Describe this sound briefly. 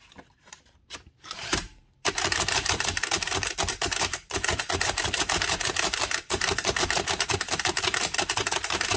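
A Bennett type-cylinder (single-element) typewriter being speed-typed: a fast, continuous clatter of keystrokes, broken by a few short pauses.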